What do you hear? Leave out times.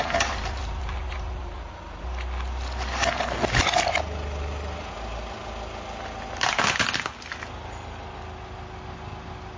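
A car tyre rolling onto plastic toys and crushing them: a series of separate loud cracks and crunches, about seven in all, over a steady low rumble.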